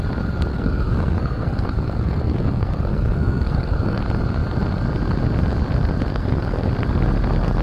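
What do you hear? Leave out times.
A 2007 Honda Shadow Aero 750 V-twin motorcycle being ridden at speed, its engine running under heavy wind rush on a bike-mounted microphone.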